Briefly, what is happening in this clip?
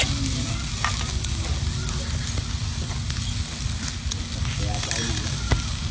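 Tiny baby lobsters frying with garlic in a steel wok over a wood fire, a steady sizzle.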